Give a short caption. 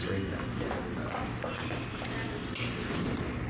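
A few scattered sharp clicks and taps.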